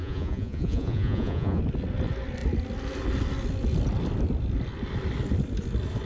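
Wind buffeting the microphone over the low rumble of bicycle tyres rolling fast on an asphalt pump track, with a few sharp clicks from the bike.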